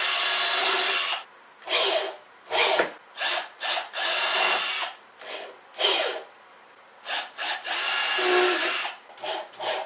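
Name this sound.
power drill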